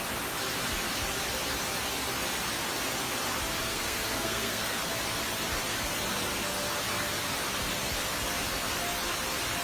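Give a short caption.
Mountain stream cascading over rocks: a steady, even rush of white water.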